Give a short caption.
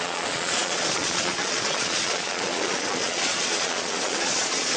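Passenger train coach running along the track at speed: a steady rush of wheels on rails and wind at the open door.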